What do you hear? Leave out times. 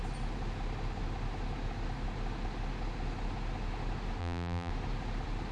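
Fire engine's diesel engine idling with a steady low rumble, with faint voices in the background.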